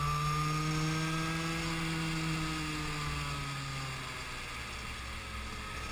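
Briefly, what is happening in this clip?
Go-kart engine heard from on board.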